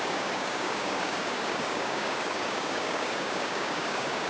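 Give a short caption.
Shallow, fast river rushing over a stony bed.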